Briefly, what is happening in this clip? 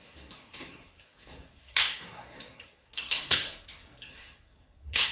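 Click-type torque wrench giving several sharp clicks, some in quick pairs, as the cylinder head bolts are tightened to torque.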